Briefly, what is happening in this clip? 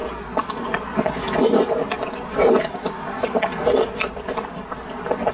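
Close-up eating sounds from a person slurping and chewing soft, sticky glutinous rice balls in a milky soup, taken from a wooden spoon.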